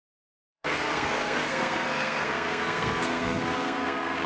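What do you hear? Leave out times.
Paramotor engines droning steadily overhead with a buzzing, even tone.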